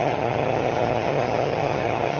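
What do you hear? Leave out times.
Steady mechanical hum with a low drone at an even level, and a few faint clicks as a camera and its shotgun mic are handled.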